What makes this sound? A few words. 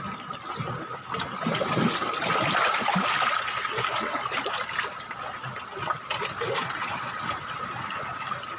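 sea waves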